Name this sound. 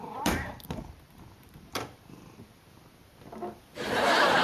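cat, pet door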